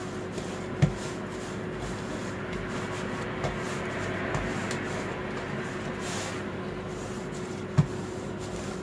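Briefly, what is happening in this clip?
Wooden rolling pin rolling out butter-layered dough on a floured counter during lamination: soft, steady rubbing strokes with a few light knocks scattered through.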